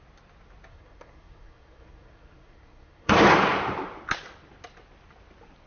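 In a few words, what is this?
shotgun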